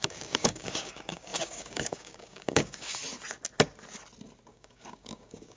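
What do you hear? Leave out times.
Crinkling and tearing of packaging as a Nerf blaster box is opened by hand, with irregular clicks and knocks from the cardboard being handled.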